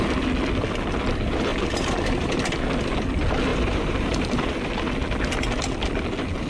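Mountain bike rolling down a rocky dirt trail: tyres crunching over loose stones under a steady low rumble, with the bike rattling and scattered sharp clacks and knocks from stones and the frame.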